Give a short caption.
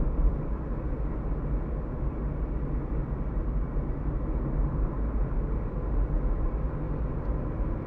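Car driving along an asphalt road, heard from inside the cabin: a steady low rumble of tyres and engine.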